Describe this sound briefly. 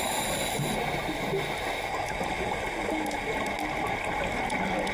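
Scuba diver's breathing underwater through a regulator: steady bubbling and gurgling of exhaled air.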